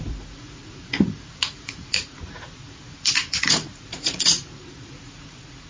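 An eyeshadow palette and brush being handled: a run of sharp, separate clicks and clinks of hard plastic, busiest and loudest about three and a half to four and a half seconds in.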